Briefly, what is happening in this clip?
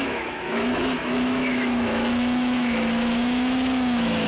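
Power Stroke diesel in an old pickup held at high revs through twin exhaust stacks during a burnout, its tyres spinning on dirt.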